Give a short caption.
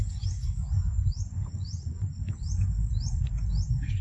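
Outdoor tropical ambience.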